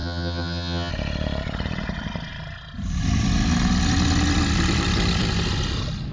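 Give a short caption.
Tiger growls and roars, several clips spliced together: long low rumbling growls.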